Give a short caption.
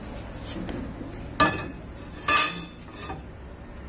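Large aluminium cooking pot and its lid clanking and knocking as the pot is gripped with cloths and lifted off a gas burner stand: about four metallic knocks.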